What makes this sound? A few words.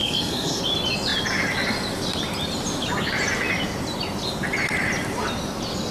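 birds and frogs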